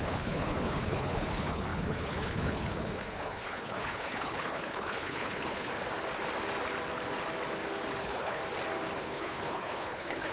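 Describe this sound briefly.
Container freight cars rolling across a steel trestle bridge in a steady low rumble.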